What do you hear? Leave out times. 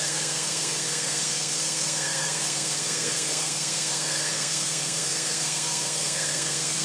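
CNC milling machine running steadily as a small end mill cuts slots in a metal mould plate.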